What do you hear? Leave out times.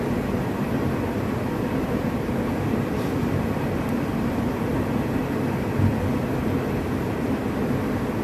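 Steady hiss and low hum of room tone in a large hall, with no singing or speech.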